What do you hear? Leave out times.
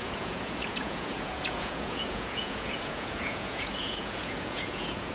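Steady outdoor background noise with scattered short, high chirps of small birds.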